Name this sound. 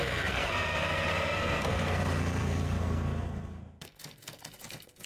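motorcycle engine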